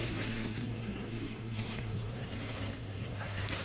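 Crickets chirring steadily in a high, continuous chorus, with a low steady hum underneath.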